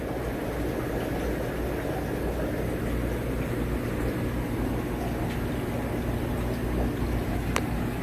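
Steady fish-room background: aquarium aeration bubbling in the water over a low, even hum of air pumps and filtration. A single sharp click comes near the end.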